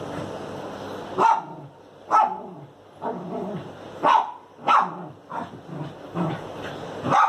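A small dog barking: about seven short barks at irregular intervals, a few of them sharper and louder than the rest.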